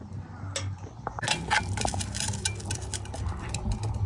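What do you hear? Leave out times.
A metal serving spoon clinking and scraping against a stainless steel bowl of cooked greens, in a run of short sharp clinks.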